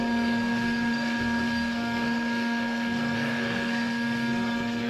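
Hydraulic power unit of a vertical clothes baler running as the ram moves: a steady hum with a whine over it.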